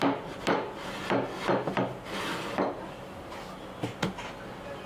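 Wooden vise jaw block handled on a wooden workbench top: several light wood-on-wood knocks and scrapes over the first three seconds, and one more knock about four seconds in.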